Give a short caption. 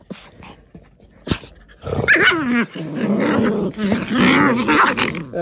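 Two small dogs, a Maltese and a toy poodle, play-fighting and growling.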